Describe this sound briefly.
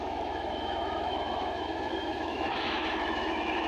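Farm tractor's diesel engine running steadily as it pulls a disc harrow through a field.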